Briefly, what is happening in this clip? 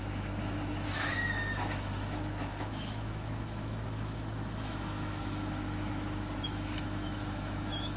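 Tracked excavator's diesel engine running steadily while the bucket digs mud out of a water-filled ditch.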